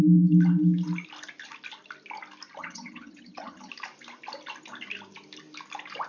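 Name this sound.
pool water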